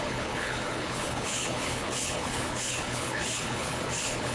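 Hand air pump squeezed over and over to inflate a large ball: a short puff of air through the hose about every two-thirds of a second, starting a little over a second in.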